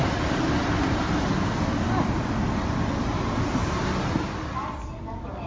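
Airport apron bus driving, its engine and road noise heard from inside the passenger cabin. About four and a half seconds in it cuts off to a quieter hall with people talking.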